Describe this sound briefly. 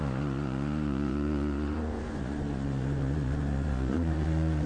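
BMW GS Adventure LC's liquid-cooled boxer twin engine pulling uphill, its pitch rising and sagging as the throttle is rolled on and off.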